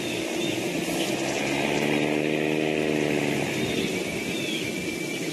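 A motor's low, steady hum swells and fades about midway, as a passing engine would, over faint bird chirps and a steady high hiss of outdoor ambience.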